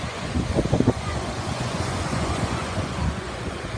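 Small waves washing up on a sandy shore, with wind rumbling on the microphone. A few short, louder bumps come about a second in.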